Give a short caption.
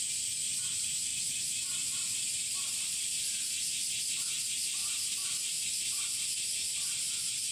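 Cicadas singing in the trees: male cicadas flexing their tymbals make a steady, high-pitched buzzing drone with a fast pulsing texture.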